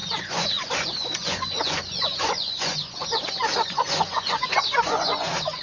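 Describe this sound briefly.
A brood of young chicks peeping nonstop, many short high falling peeps overlapping.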